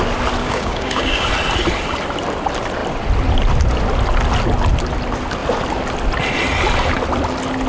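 Water lapping and sloshing gently against a boat's stern, with small splashes from a snorkeler swimming at the surface. A faint low hum comes and goes.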